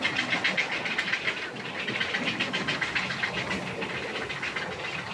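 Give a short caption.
Grey heron chicks in a nesting colony giving rapid, clattering chick calls, several overlapping in a continuous chatter.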